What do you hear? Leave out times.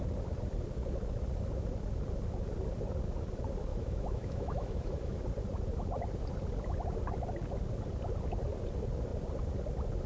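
Underwater stream water.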